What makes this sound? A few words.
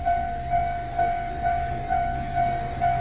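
level crossing bell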